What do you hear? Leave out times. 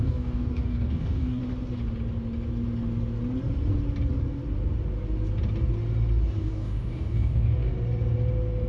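Telehandler's diesel engine running, heard from inside the cab, its revs rising and falling several times as the machine moves.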